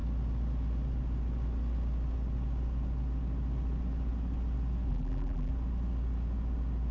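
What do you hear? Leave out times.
1932 Ford Model B's four-cylinder engine running at a steady cruise, heard from inside the cab with road noise, a strong, even low drone that holds without change.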